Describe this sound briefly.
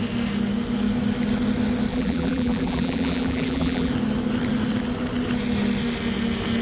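A DJI F450 quadcopter's four electric motors and propellers hum steadily in flight, picked up by the onboard camera, the pitch shifting slightly as the motors adjust.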